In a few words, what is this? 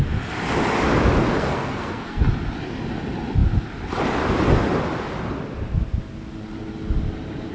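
ocean waves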